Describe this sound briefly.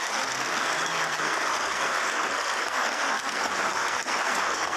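Congregation applauding, a steady dense clapping from many hands.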